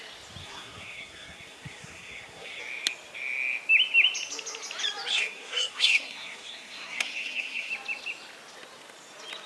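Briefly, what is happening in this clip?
Small songbirds singing among the trees.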